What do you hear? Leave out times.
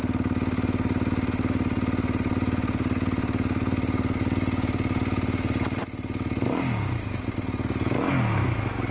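Trail motorcycle engines.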